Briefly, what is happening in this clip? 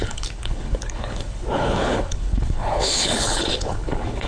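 Close-miked chewing of soft macaroni and cheese, with wet mouth sounds. A metal fork clicks lightly against the plate now and then.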